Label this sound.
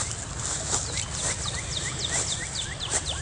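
bird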